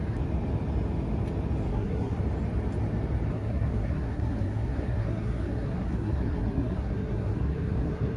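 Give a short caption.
Steady cabin noise of an Airbus A220 in flight: an even, low rush of engine and airflow noise heard from a passenger seat.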